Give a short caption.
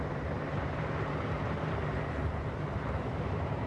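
Boeing 787-9 jet airliner's turbofan engines at takeoff power: a steady rumble and hiss through the takeoff roll.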